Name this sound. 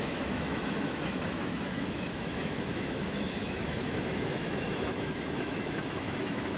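freight train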